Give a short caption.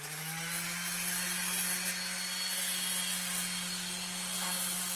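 Variable-speed electric sander with a 60-grit pad running against concrete.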